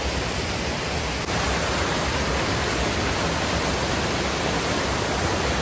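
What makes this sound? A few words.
creek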